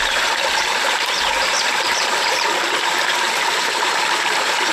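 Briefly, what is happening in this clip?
Steady rush of a flowing stream.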